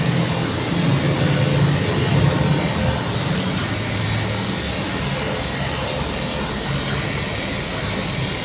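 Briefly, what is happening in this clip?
Electric dog clippers with a number 7 blade running steadily while shaving a Shih Tzu's coat.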